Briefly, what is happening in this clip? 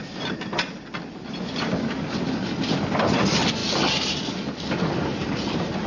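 Steam locomotive moving slowly while shunting.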